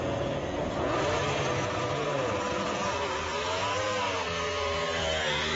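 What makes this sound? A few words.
motorcycle engine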